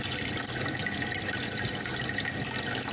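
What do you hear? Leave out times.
Aquarium air bubbler and filter running: a steady stream of water bubbling, with many small pops.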